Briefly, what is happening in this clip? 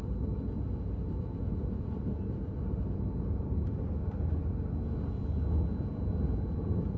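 KLIA Transit ERL electric train running at speed, heard from inside the carriage as a steady low rumble with a faint steady high-pitched tone.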